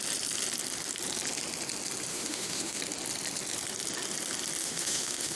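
Slices of steamed pathrode (colocasia-leaf rolls) sizzling in coconut oil on a hot tawa, a steady hiss dotted with many small crackles, as they roast to crispness.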